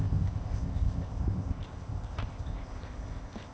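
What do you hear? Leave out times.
Outdoor walking sound with a low, fluctuating rumble of wind on the microphone and a cocker spaniel panting in the heat.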